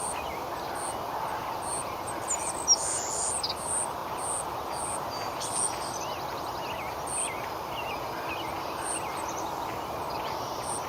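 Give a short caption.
Eastern kingbird calls: scattered short, high chips and twitters.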